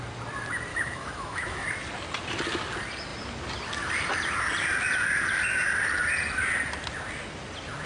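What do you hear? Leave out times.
Birds chirping and calling in several bouts.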